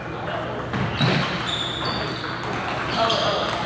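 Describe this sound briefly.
Celluloid table tennis balls clicking off paddles and the table in quick rallies, with short high shoe squeaks on the wooden hall floor and voices chattering, all echoing in a large gym hall.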